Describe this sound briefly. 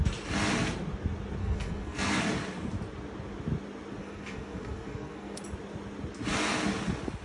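Industrial lockstitch sewing machine stitching in several short runs.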